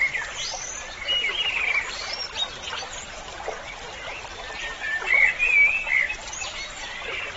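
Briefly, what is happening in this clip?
Several songbirds chirping and singing in short, overlapping phrases.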